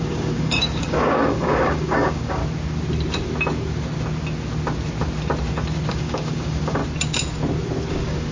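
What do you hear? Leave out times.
Metal parts handled by hand.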